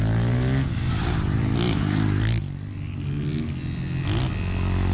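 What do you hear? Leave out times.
Motorcycle engine revving and accelerating, its pitch rising and falling repeatedly.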